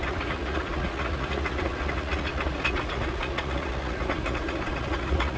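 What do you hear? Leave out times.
Traditional Nepali water mill (ghatta) running: a steady, rapid clattering and knocking from the turning millstone and its grain-feeding gear over a rushing hiss of water.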